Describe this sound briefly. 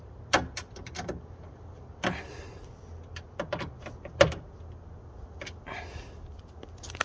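Irregular clicks, taps and rustles of gloved hands handling a car tailgate's wiring harness, plastic connectors and clips, over a low steady hum.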